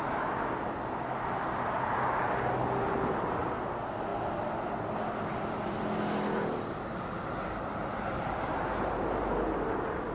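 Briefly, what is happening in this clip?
Dual-carriageway traffic going by: heavy lorries and cars pass one after another, with diesel engines running and tyre noise on the road. The sound swells each time a vehicle goes past.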